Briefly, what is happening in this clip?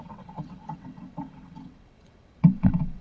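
Kitchen knocks and clunks.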